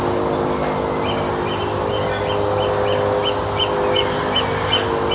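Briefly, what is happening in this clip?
A bird calling in the garden.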